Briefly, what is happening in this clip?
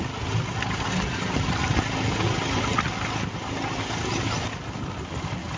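Borewell drilling rig running: a steady engine noise with a low rumble.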